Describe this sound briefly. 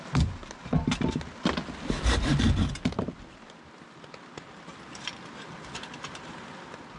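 Hatchet splitting kindling on a wooden chopping block.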